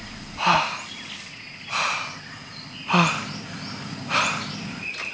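A person's short, breathy exhalations, four of them about a second apart.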